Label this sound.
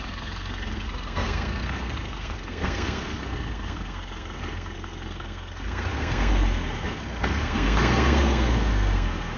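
truck engine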